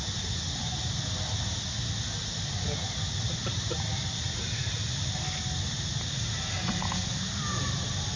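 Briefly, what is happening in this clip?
Steady outdoor background: a constant high-pitched insect drone over a low rumble, with faint murmuring human voices.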